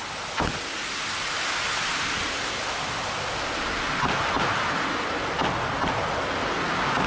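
Pistol shots fired during a practical-shooting stage: two near the start, then after a pause of a few seconds five more, some in quick pairs, over a steady rushing hiss.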